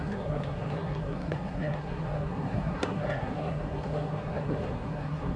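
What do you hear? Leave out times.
Spectators' voices and shouts at a rugby match.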